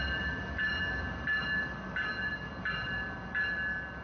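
Union Pacific diesel freight locomotive passing with a low rumble, while a bell-like tone repeats about every 0.7 seconds.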